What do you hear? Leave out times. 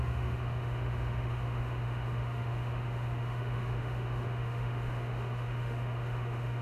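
Steady low hum with an even hiss, unchanging throughout.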